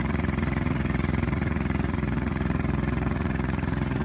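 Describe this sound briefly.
Diesel engine of heavy pipeline-construction machinery running steadily at a constant speed.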